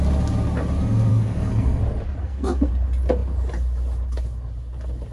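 BMW E39's engine idling steadily, with a few short knocks and clicks in the second half.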